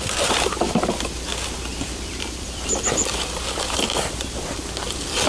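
Scattered plastic knocks and clatter from a ride-on toy backhoe digger's arm and bucket being worked in sand, loudest about half a second in, over a steady low rumble.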